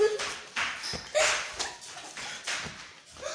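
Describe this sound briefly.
Short bursts of stifled laughter, with rustling and handling noises from the table.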